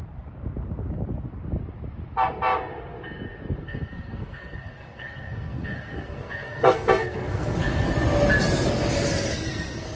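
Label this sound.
passenger train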